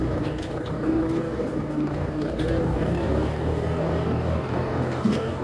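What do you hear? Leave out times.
Mahindra farm tractor's diesel engine running steadily under load as it tows a seed drill across a ploughed field, heard from on board with a low, even hum.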